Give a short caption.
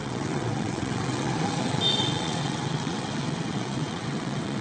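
Steady low outdoor background rumble.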